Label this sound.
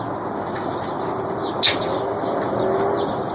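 bird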